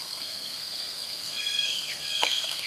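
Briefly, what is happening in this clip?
Birds chirping and calling over a steady high-pitched insect drone.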